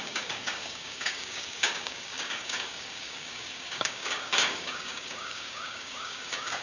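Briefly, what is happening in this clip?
Outdoor evening ambience.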